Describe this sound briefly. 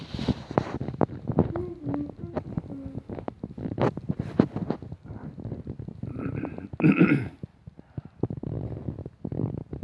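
Irregular clicks and knocks of plastic Lego pieces and track being handled on a rug, over low rumbling handling noise on the microphone.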